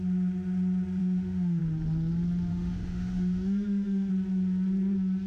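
GoPro Karma quadcopter's electric motors and propellers whining steadily as it hovers. The pitch drops briefly about one and a half seconds in and rises again about two seconds later as the motors change speed.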